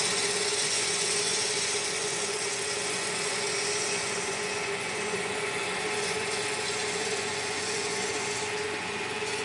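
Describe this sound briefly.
Wood lathe running with a steady hum while a hand-held turning chisel cuts the spinning wooden table leg, a continuous rough scraping of wood being shaved off.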